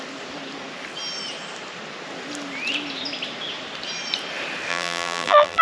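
Hen-turkey yelps on a hunter's turkey call, a loud evenly spaced run about four notes a second starting about five and a half seconds in, sent out to strike a gobbler into answering. Before it, a few faint songbird chirps.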